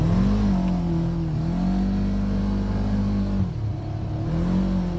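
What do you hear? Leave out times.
Polaris RZR side-by-side's engine under throttle, heard from inside the cab.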